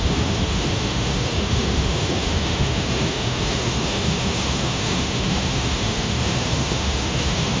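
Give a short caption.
A DAF XF lorry's diesel engine idling steadily.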